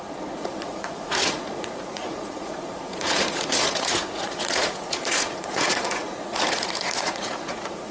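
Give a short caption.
Plastic zip-top bag crinkling in scattered bursts as pieces of raw beef are dropped into it by hand.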